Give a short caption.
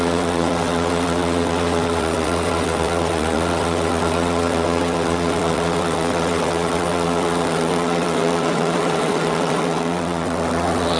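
Twin-engine turboprop seaplane (de Havilland Canada DHC-6 Twin Otter) in flight, heard in or near the cabin: a loud, steady low engine and propeller drone.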